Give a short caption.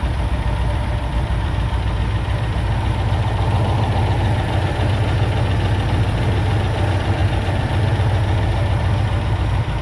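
1964 MGB's 1.8-litre B-series four-cylinder engine with twin SU carburettors idling steadily, heard at the open engine bay.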